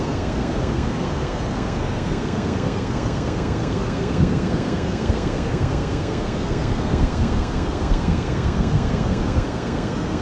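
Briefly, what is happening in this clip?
Fast-flowing river water rushing steadily in a full, even roar around a camera held right at the water's surface.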